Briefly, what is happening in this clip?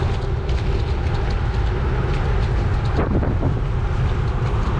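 Steady low rumble of wind and road noise on a bicycle-mounted camera while riding a road bike, with a few faint sharp clicks.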